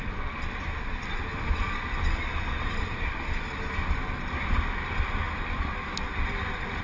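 Wind buffeting the microphone of a helmet-mounted camera on a penny-farthing riding at race speed: a steady low rumble.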